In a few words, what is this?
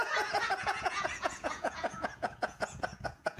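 laughter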